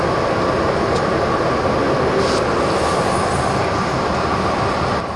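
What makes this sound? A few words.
background noise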